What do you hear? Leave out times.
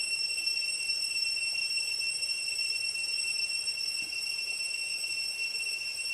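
Cicadas droning in one steady high-pitched tone, over the faint trickle of a shallow stream.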